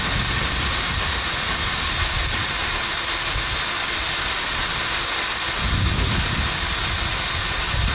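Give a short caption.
Steady gas hiss from a trailer-mounted gas-fed test rig.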